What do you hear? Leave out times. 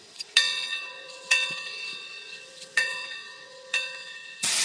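Santa Fe 3751, a 4-8-4 steam locomotive, rings its bell with about six slow, spaced strokes.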